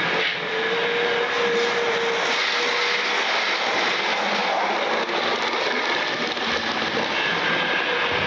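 A model train running on its track, its small electric motor giving a steady whine over the rolling of its wheels on the rails as it passes the camera.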